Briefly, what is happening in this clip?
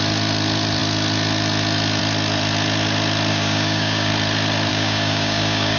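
Koshin SEV-25F four-stroke engine water pump running steadily at a constant speed.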